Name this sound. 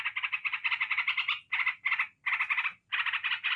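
bulbul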